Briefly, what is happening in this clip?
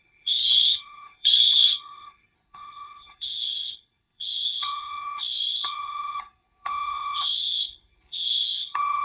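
Fire alarm notification appliances sounding the temporal-three evacuation code after a manual pull station is pulled: three short, high-pitched blasts.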